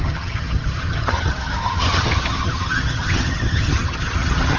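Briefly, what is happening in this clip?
Wind buffeting the microphone, a steady low rumble with an even hiss over it.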